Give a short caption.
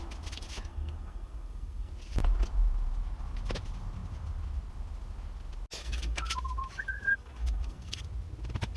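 Handling noise as an aluminium track-saw rail is set on a sheet of plywood and clamped: scattered light knocks and taps.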